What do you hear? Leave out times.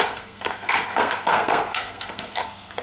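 Dog nosing and pawing at a plastic Nina Ottosson Dog Casino puzzle toy: its drawers and bone-shaped pegs clatter and knock in spells of rapid clicking, about four spells with scattered single clicks and quieter gaps between.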